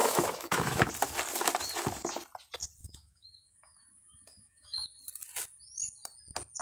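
A loud rustling, scraping noise for about the first two and a half seconds, then light scattered clicks as hands work around the soil, stones and trunks of a potted coconut bonsai. Short bird chirps sound in the background.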